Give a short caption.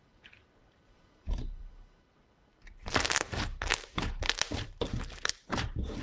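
Soft pink fluffy slime being stretched, folded and pressed by hand on a table, giving bursts of crackling and popping as the air bubbles in it burst.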